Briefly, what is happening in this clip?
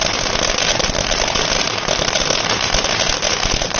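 Several ground fountain fireworks spraying sparks together, a dense, steady crackling hiss.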